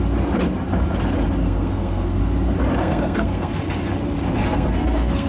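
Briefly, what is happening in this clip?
Diesel engines of an MST crawler excavator and a Komatsu D85EX crawler bulldozer running together under load. Repeated knocks and clatter come from steel tracks and from rock being broken and scraped out of the cut by the excavator bucket.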